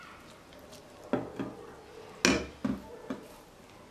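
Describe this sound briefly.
Scattered light knocks and taps from hands folding and pressing buttered dough on a wooden tabletop.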